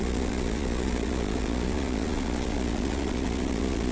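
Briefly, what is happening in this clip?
A sand washing plant running steadily: a heavy machine hum with several steady tones over a constant rushing hiss, from the vibration motors shaking the sand dewatering screen.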